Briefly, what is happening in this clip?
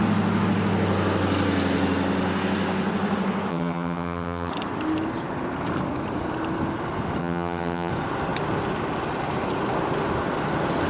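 Solar FF Lite electric scooter riding in traffic: a steady rush of wind and road noise, with a motor whine that rises and falls in pitch as speed changes.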